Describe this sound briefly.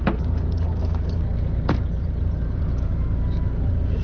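A boat's engine runs steadily as a low rumble.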